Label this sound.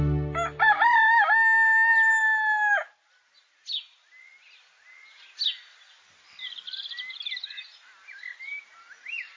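rooster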